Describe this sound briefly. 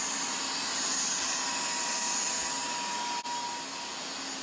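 A realme TechLife robot vacuum running, its suction fan making a steady whooshing noise with a faint whine, and a few small clicks as it works across the floor.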